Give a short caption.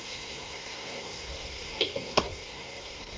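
Metal idli-steamer plates loaded with pressed idiyappam being set into the steamer, with several light clinks and knocks over a steady hiss from the heated water in the pot.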